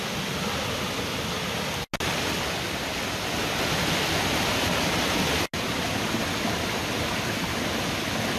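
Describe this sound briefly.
Steady rushing of a rocky mountain stream flowing over stones.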